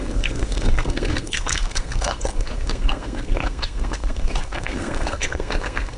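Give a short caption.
Close-miked chewing of sea snail meat, with many small wet clicks and smacks of the mouth coming irregularly throughout.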